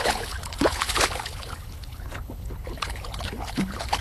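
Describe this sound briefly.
Small splashes, plops and gurgles at the water surface beside a kayak as a hooked jack crevalle swirls close to the boat.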